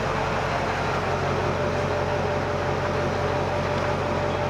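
Steady mechanical drone of a running machine, a low hum with a thin steady whine joining about two seconds in.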